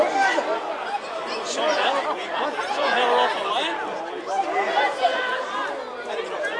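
Overlapping chatter of many voices at a football ground, with no single speaker standing out.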